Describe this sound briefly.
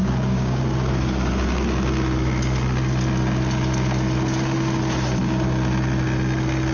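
Kobelco SK50 mini excavator's diesel engine running steadily under hydraulic load while the machine swings and dumps its bucket.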